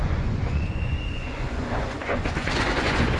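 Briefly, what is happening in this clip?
Wind buffeting the microphone of a mountain bike's onboard camera at riding speed, over the low rumble of tyres on tarmac.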